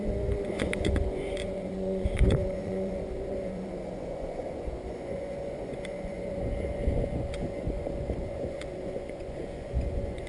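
Distant hum of a twin-motor RC plane's D2826-6 2200 kV brushless motors driving 6x4 propellers in flight. Its fuller tone drops away about three and a half seconds in and a thinner, steady tone carries on. Several sharp clicks are heard, the loudest about two and a half seconds in, over low wind rumble on the microphone.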